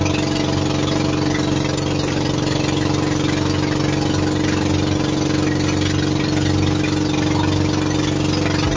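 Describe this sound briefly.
Motor of a small fishing boat running at a steady speed: a loud, even drone that holds one pitch throughout.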